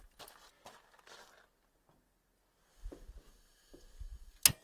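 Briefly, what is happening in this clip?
Camp stove and cookware being handled and lit.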